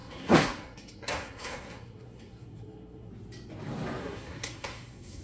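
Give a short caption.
Kitchen handling noises.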